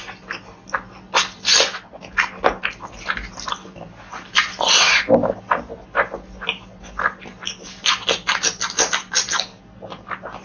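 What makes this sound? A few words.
chewing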